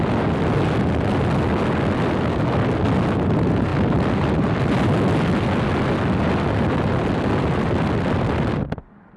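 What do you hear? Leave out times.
Steady rushing road and wind noise inside a vehicle driving at speed.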